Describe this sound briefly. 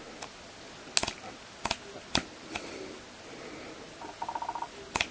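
Canon EOS R6 camera with an EF 17-40mm f/4L lens being handled: about six sharp clicks.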